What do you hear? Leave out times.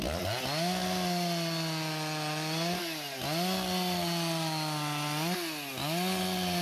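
Husqvarna 281XP two-stroke chainsaw ripping a plank lengthwise at full throttle.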